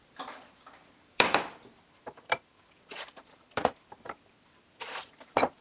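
Glass canning jars, freshly sterilised in boiling water, knocking and clinking against the pot and each other as they are lifted out and set down. A string of sharp knocks, the loudest about one and a half seconds in, with short scraping noises between.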